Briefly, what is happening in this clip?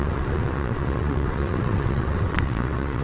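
Steady road and wind noise of a car driving at speed, heaviest in the low end, with a few small faint clicks scattered through.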